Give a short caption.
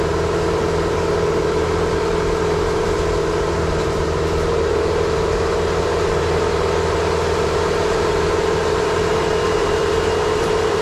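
Jeep Renegade driving slowly with its engine running at a steady low speed. A constant engine hum sits under tyre and road noise.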